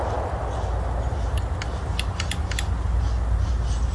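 The echo of a 300 Blackout AR pistol shot fading away at the start, then a faint low rumble with a handful of small, sharp clicks between about one and a half and three seconds in.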